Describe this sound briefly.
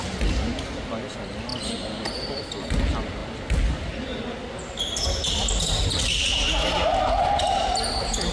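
Basketball bouncing on a hardwood gym floor.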